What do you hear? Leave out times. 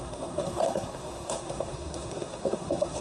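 Handling noise from taking apart a stainless-steel electric kettle: irregular small clicks, taps and rattles of its plastic parts against each other and the metal body, with a few louder knocks.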